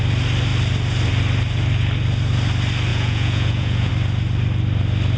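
A boat's engine running steadily, a low hum with fast even pulsing, with wind and water hiss over it.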